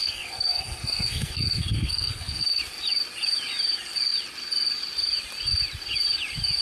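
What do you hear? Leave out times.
A cricket chirping steadily.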